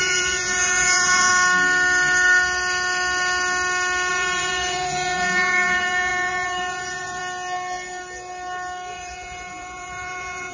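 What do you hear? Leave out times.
CNC mill cutting a metal disk.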